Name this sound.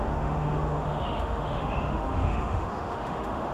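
birds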